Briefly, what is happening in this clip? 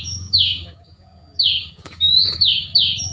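Oriental magpie-robins (kacer) singing.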